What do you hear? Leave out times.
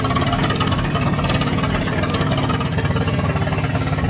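A boat engine running steadily at idle: a low, even drone with no change in speed.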